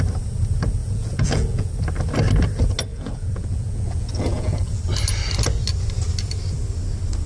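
Handling noise as a loosened brake pressure switch is taken off an air manifold under a truck's dash: several sharp knocks and clicks of the metal sensor and hands against plastic panels and wiring, the loudest about one and two seconds in, and another cluster of clicks and rattling about four and a half seconds in, over a steady low hum.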